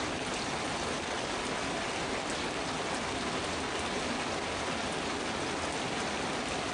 Lyon, Rue Neyret, on a rainy day
Tech Note : Sony ECM-MS907 -> Minidisc recording.
Lyon, France